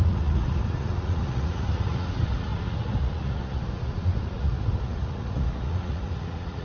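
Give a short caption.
Road noise inside a moving car in the rain: a steady low rumble from the engine and tyres on wet pavement, with a hiss of water spray.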